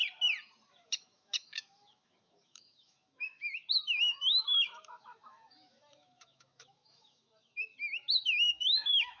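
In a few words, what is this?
magpie-robin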